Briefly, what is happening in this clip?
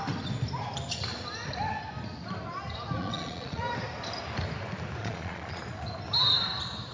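Basketball game in a gym: the ball bouncing on the hardwood court and players' voices echoing through the hall.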